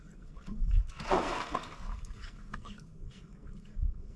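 Water splashing and sloshing in irregular bursts, with small knocks; the loudest splashing comes about a second in.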